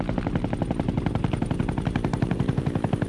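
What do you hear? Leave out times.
Helicopter rotor chopping.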